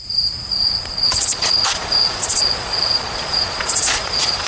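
Insect chorus: a steady, slightly pulsing high cricket trill, with a second, higher insect rasping in short bursts about every second or so. A few sharp snaps or clicks sound over it.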